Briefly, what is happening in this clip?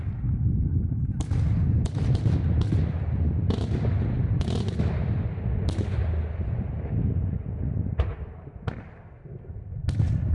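Daytime fireworks display: a dense barrage of aerial shells bursting overhead, dozens of sharp bangs in quick succession.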